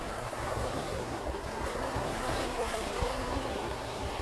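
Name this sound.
wind and waves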